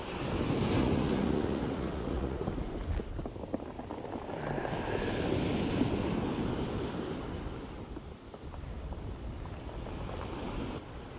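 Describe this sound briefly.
Waves breaking and washing up a beach of large rounded pebbles.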